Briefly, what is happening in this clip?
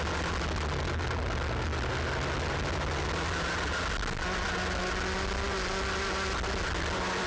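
IAME X30 125cc two-stroke kart engine, heard onboard at racing speed, with a heavy low rumble.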